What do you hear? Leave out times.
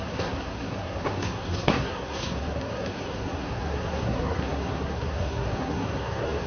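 A car burning, the fire crackling steadily with scattered sharp pops from inside the vehicle.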